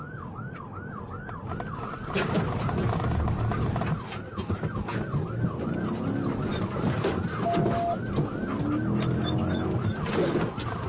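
Police car siren on its fast yelp setting, wailing up and down about three times a second, over engine and road noise with occasional knocks.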